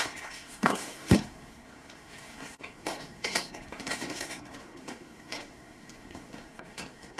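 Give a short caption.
Sharp metallic clicks and clanks from handling a thin aluminium recessed-light housing and metal tools on a tabletop.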